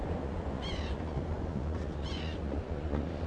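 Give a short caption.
Steady wind and sea noise.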